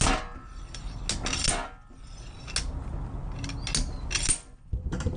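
Slide hammer on a puller clamped to the inner hub seal of a steering knuckle, its weight clanking against the stop in repeated sharp metal strikes, about six hard ones at an uneven pace, working the seal loose.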